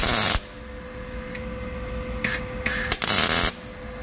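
MIG welder welding rusty sheet-metal inner fender in short stitch bursts: one at the start, a brief one about two and a half seconds in, and a longer one of nearly a second soon after.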